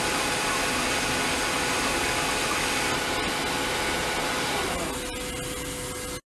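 Water jetting from a nozzle into an ultrasonic cleaning tank, with a steady machine hum carrying a few held tones; it cuts off suddenly near the end.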